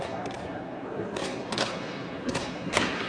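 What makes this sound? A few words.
rifle drill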